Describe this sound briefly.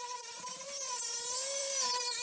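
Handheld angle grinder grinding steel.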